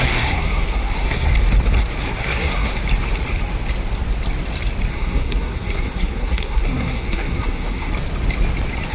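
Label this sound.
kayak paddling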